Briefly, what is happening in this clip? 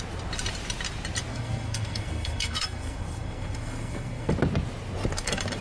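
Light metallic clinks.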